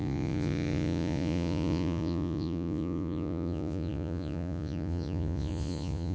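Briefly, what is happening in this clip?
A motor vehicle's engine running steadily and loudly.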